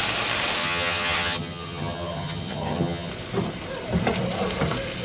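Diced marinated chicken hitting hot oil in a frying pan, sizzling loudly for about a second and a half. The sizzle then drops suddenly to a quieter, steady frying sizzle with a few light pops.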